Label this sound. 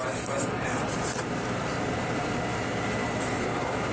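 machine hum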